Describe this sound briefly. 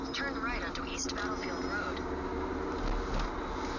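Car cabin noise while driving: steady engine and road noise.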